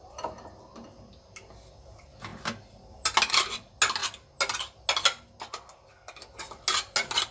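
A metal spoon clinking and scraping against a steel mixer-grinder jar as ground green chutney paste is worked out into a mesh strainer. There are a few faint ticks, then a run of quick, sharp metallic clinks, several a second, from about three seconds in.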